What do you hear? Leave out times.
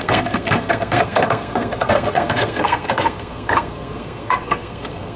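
Steady kitchen hum with a faint steady tone and a few light knocks.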